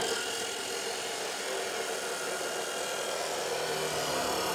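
Corded circular saw cutting through the rusty iron rim of an old wagon wheel: a loud, steady metal-cutting grind that runs without let-up.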